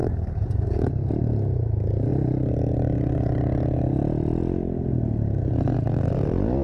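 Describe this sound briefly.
Dirt bike engine being ridden hard, heard from on board, its revs climbing and dropping again and again as the rider accelerates, shifts and backs off.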